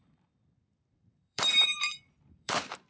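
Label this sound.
pistol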